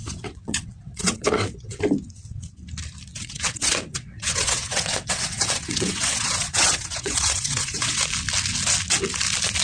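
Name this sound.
plastic wrap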